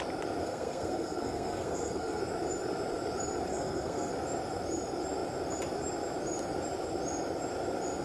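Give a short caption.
Portable gas canister stove burning steadily under a camping kettle, an even rushing noise.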